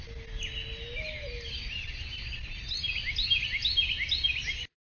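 Small birds chirping in quick repeated notes over a low outdoor rumble; the sound cuts off abruptly near the end.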